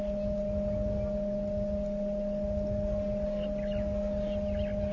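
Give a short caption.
A steady hum of constant tones.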